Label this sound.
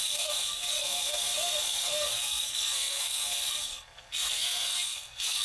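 rotary tool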